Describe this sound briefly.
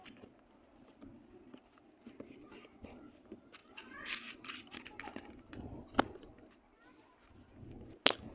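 Hands pressing and smoothing wet red clay in a steel dish: soft sticky squelching and scraping, broken by irregular sharp clicks as fingers and clay hit the metal. Some of the clicks are louder.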